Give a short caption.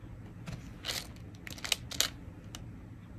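Diamond painting being worked: irregular crisp clicks and crinkly crackles as resin drills are pressed onto the sticky canvas and the clear plastic cover sheet is handled, sometimes singly and sometimes in quick clusters.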